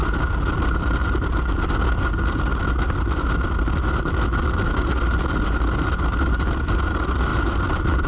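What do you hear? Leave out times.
Steady, unchanging drone of a vehicle cruising on the road: engine and road noise running evenly.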